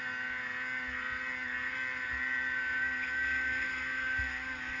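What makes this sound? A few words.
snowmobile engine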